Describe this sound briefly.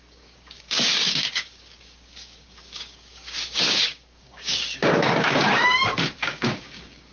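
Venetian window blinds being handled, rattling and clattering in several short bursts. The longest comes late, with a quick rising run of squeaky ticks in it.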